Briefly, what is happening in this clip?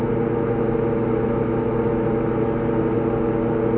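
A steady machine hum made of several held tones, unchanging throughout.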